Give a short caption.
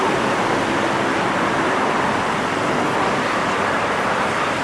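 Steady rushing noise of road traffic, even throughout.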